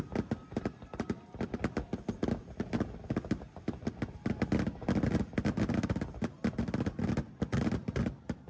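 Fireworks display going off in a rapid, unbroken string of bangs and crackles, several a second, with deep booms underneath.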